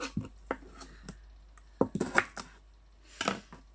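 A knife cutting through a cucumber onto a cutting board: a handful of separate chops and taps at uneven intervals, a couple of them louder about two seconds in.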